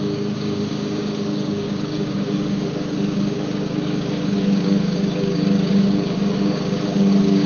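A steady, low, engine-like drone that grows a little louder about four and a half seconds in.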